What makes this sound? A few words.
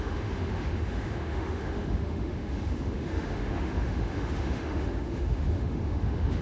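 freight train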